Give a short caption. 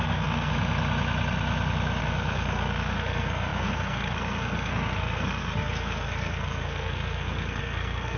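Tractor engine running steadily.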